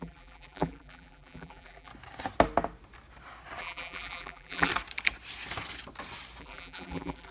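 A picture book's paper page being handled and turned: a few soft taps, then rustling and sliding of the page from about three and a half seconds in.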